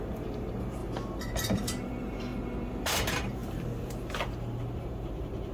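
A steel saucepan and spoon being handled: a few light clinks, then a louder short clatter about three seconds in as the pan goes onto the electric coil burner, and a sharp click about a second later. A steady low hum runs underneath.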